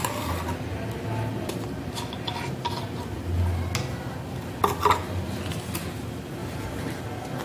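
Small glass reed-diffuser bottle and its metal screw cap being unscrewed and handled on a stone countertop: a few faint clicks and clinks, the clearest about four and a half seconds in.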